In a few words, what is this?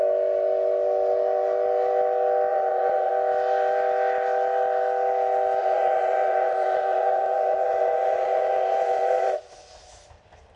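steam locomotive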